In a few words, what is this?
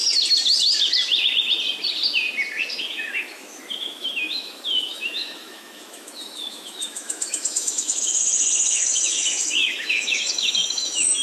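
bird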